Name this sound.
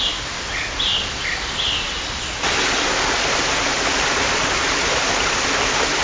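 stream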